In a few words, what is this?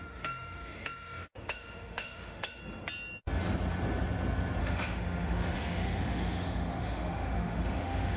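hammer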